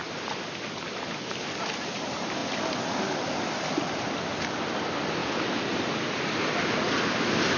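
Sea surf washing onto a sandy beach: a steady rushing that slowly grows louder.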